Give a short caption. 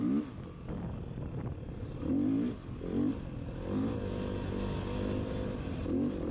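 Beta dirt bike engine being ridden, revving up in short bursts several times and easing off in between as the rider accelerates on a dirt trail.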